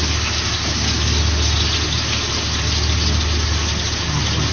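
Breaded chicken schnitzels frying in hot oil in a pan, a steady sizzle, over a constant low hum.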